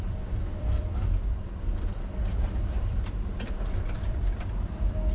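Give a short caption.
Tigercat log loader's diesel engine running steadily, heard from inside the cab while the boom and grapple work logs.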